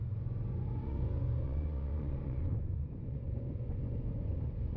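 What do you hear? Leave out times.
Yamaha XT1200ZE Super Ténéré's parallel-twin engine running under way, heard with wind and road noise from a camera mounted on the bike.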